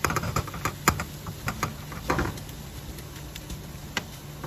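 Silicone spatula tapping and pressing against a nonstick frying pan as a cabbage and egg mixture is pressed flat: a quick run of light, irregular clicks for the first couple of seconds, then only a few scattered clicks.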